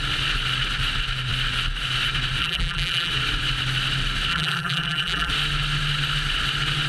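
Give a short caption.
A car driving fast on a highway: steady engine drone and road noise with a strong rushing hiss of wind.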